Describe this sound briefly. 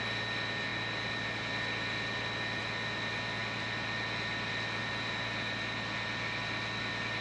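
Fire ladder truck's diesel engine running steadily to power the aerial ladder as it is raised.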